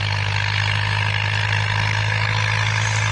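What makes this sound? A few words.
tractor engine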